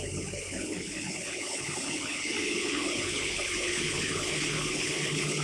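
Wet concrete pouring and rushing down the discharge chute of a JOHN 2.0CM self-loading concrete mixer, a steady flowing sound, with the mixer's engine running low underneath. The flow grows somewhat louder about halfway through.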